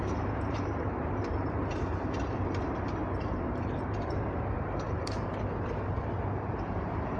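Steady rumble of road traffic noise, with scattered light clicks and ticks over it.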